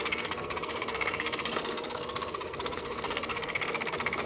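Scroll saw running, its fine blade stroking rapidly up and down as it cuts interlocking jigsaw puzzle pieces out of a wooden puzzle blank; a steady, fast, even rhythm.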